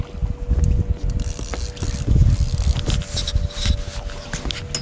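Fishing reel ratcheting and clicking under load as a large striped bass is fought on a heavily bent rod, over a low, uneven rumble.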